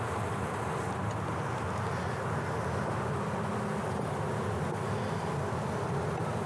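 Honey bees humming steadily as a brood frame covered with bees is lifted and set into an observation hive, with a few faint clicks of handling.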